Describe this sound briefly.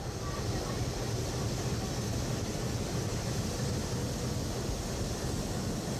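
Steady railway-station ambience: an even rushing noise with no distinct events.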